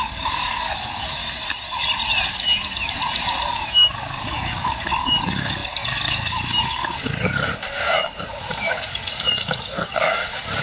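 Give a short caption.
Lion roaring.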